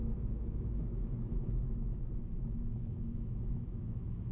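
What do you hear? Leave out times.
Alfa Romeo Giulietta 1.75 TBi turbocharged four-cylinder heard from inside the cabin while driving, a steady engine hum over tyre and road noise.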